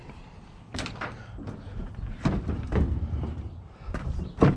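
Car door being handled: a few separate clunks and knocks, the loudest near the end.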